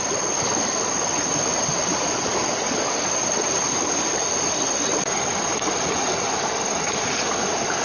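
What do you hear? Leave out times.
Insects calling in one steady high tone over a constant background hiss.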